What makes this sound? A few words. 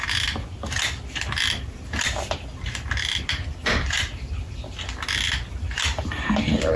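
glue gun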